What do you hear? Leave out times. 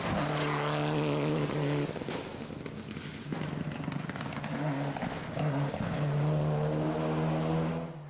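Rally cars at full speed on a gravel stage, three passes cut together: Mitsubishi Lancer Evolution and Subaru Impreza WRX turbocharged four-cylinder engines revving up and down through the gears, with tyres skidding and spraying gravel.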